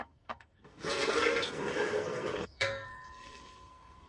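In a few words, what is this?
exhaust pipe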